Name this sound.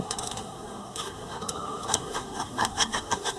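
hand handling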